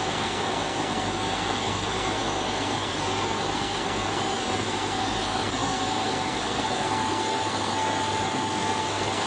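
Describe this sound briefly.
Machinery of a dry pet food extrusion line running.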